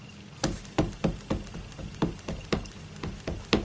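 A stamp mounted on a clear acrylic block being tapped repeatedly onto an ink pad to ink it, a quick series of light knocks at about four a second.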